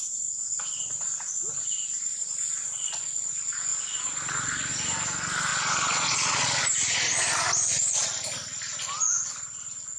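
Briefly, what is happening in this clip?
Steady high-pitched insect drone with scattered short chirps and calls.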